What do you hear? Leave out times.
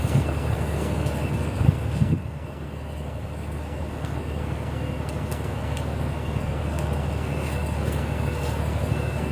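Steady drone of large machinery on the vessel's deck: a low hum with a thin, steady high whine over it and scattered faint clicks.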